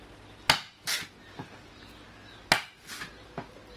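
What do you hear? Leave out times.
A wooden mallet striking the back of a froe, driving it into a spruce block to split off roof shakes by hand. Repeated sharp knocks at an irregular pace, often two or three in quick succession.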